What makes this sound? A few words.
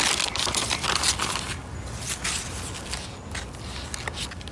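paper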